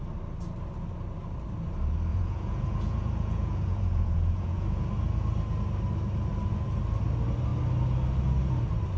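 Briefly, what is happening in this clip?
A Volvo B9TL double-decker bus's diesel engine heard from inside the lower deck.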